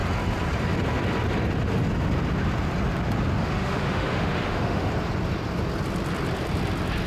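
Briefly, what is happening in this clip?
Airbus A330-300 airliner on final approach, its two Rolls-Royce Trent 700 turbofans running at approach power.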